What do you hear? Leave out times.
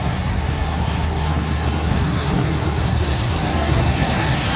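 Steady low rumbling noise.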